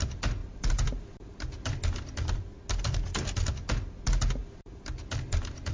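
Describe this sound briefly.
Fast typing on a laptop keyboard: keystrokes clicking in quick runs with brief pauses between them.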